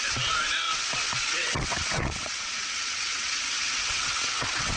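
Steady hiss of rushing creek water in a rocky pool, with a few low thumps about two seconds in.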